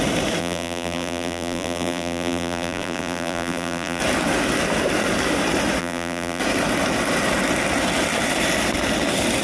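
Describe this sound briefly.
A large steak with onions sizzling steadily in a frying pan, with occasional light clicks as food is handled in the pan.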